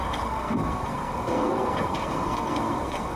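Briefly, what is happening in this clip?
Metal clinks and knocks as a steel tow-hitch side plate is held against the van's chassis rail and bolted on with washers.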